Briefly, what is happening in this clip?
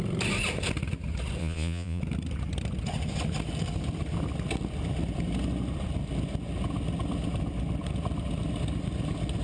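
Harley-Davidson V-twin motorcycle engines running in a line of waiting bikes.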